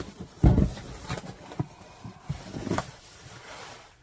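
Thin plastic bag crinkling and rustling as it is pulled off a cardboard box, with a dull thump about half a second in and a few lighter knocks later.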